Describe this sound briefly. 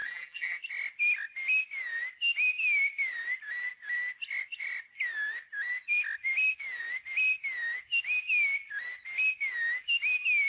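A steady stream of quick whistled notes that slide up and down in pitch, running on without a pause.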